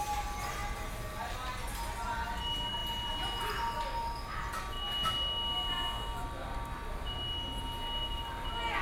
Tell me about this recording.
In the fast food restaurant, McDonald's, Please turn up the volume, Binaural recordings, Zoom H4n+ Soundman OKM II